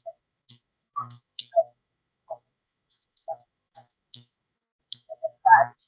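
Choppy fragments of a woman's voice, broken into short bits with near silence between, mixed with scattered sharp high clicks; the loudest voice fragment comes near the end.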